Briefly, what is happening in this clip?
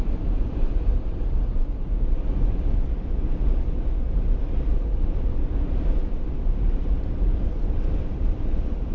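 Steady low rumble of a car's engine and tyres at road speed, heard from inside the cabin.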